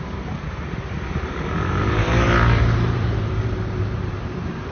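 A motor vehicle passes close by: its engine swells to a peak about two and a half seconds in, then drops in pitch and fades as it moves away. A low wind rumble on the microphone from riding runs under it.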